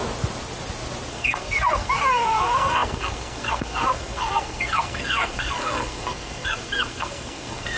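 Five-week-old Boston Terrier puppy whimpering: a run of short, high, squeaky cries that slide up and down in pitch, starting about a second in. There is a single knock about three and a half seconds in.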